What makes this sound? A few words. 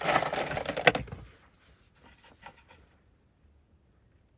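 wood knocks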